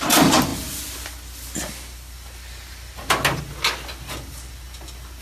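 A sharp clunk about half a second in, then a softer clunk a little after three seconds followed by a light click, over a steady low hum.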